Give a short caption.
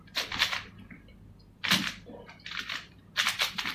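Plastic QiYi Wushuang 5x5 speedcube being turned fast by hand.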